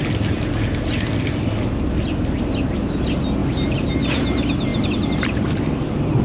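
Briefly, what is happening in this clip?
Steady low hum with a faint steady whine, typical of an electric trolling motor running on a bass boat.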